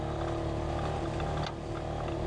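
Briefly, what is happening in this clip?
Polaris RZR 570 side-by-side's single-cylinder four-stroke engine pulsing at idle.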